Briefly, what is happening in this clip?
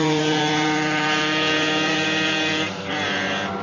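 Motorcycle engines revving hard as the bikes pass at speed, the pitch climbing and dropping with throttle and gear changes, two or more bikes overlapping at times.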